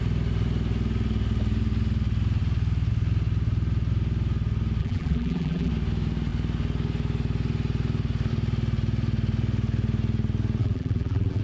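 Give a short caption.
BMW R1200RS's 1170 cc boxer twin engine idling steadily, its pitch wavering briefly a couple of times.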